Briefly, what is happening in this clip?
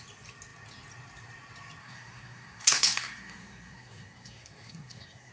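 Aerosol epoxy spray-paint can hissing in two bursts.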